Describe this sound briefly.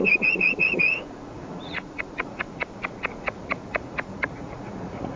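A bird calling.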